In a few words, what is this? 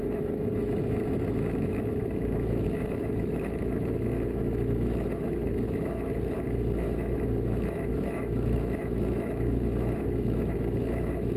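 aircraft engine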